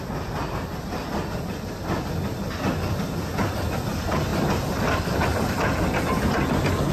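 Saddle-tank steam locomotive pulling out of a tunnel and passing close by, working with steam hissing. Its wheels make a run of sharp clacks over the rail joints as it draws level, growing louder.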